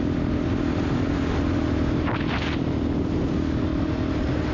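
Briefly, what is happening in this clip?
Motorcycle engine running at speed on a rough dirt track.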